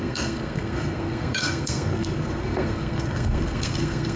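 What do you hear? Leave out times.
Close-up eating sounds of saucy black bean noodles: scattered wet smacks and slurps, with metal chopsticks clicking against a ceramic bowl, over a faint steady hum.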